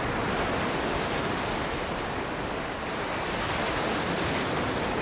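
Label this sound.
ocean waves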